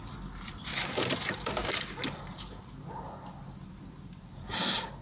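A car key ring jangling and clicking as the key goes into the ignition of a VW Golf 4, with a quick run of sharp metallic clicks. Near the end comes a single short, loud whooshing burst.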